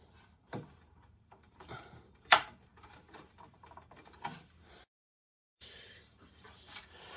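A Dante Brooklyn II network card being pushed into the internal expansion slot of a mixer's main board: faint handling rubs and a few small knocks, with one sharp click about two and a half seconds in as the card goes into its connector and holder. The sound drops out completely for under a second around the middle.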